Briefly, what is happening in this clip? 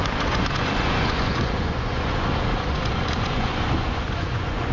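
Steady wind rushing over the microphone of a camera riding on a moving motorbike, with the bike's engine and tyre noise running underneath.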